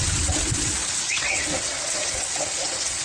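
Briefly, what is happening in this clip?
Dosa frying in oil on a hot griddle: a faint, steady sizzle.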